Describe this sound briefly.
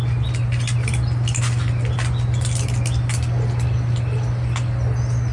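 Several cats eating from bowls, their chewing and crunching heard as scattered short clicks, over a steady low hum.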